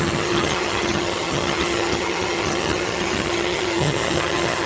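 Electric hand mixer running steadily, its beaters whipping egg whites into a stiff meringue in a glass bowl: a constant motor hum with a whirring hiss, the hum dropping in pitch near the end as the mixer slows.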